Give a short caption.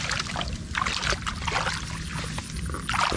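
Irregular splashing and sloshing of shallow water in a rain-flooded field, as hands work through it catching fish.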